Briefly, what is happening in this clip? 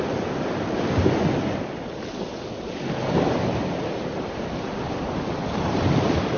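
Rushing noise of wind and sea, with no engine tone heard.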